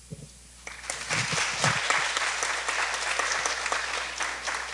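An audience applauding, beginning about a second in and starting to die down near the end.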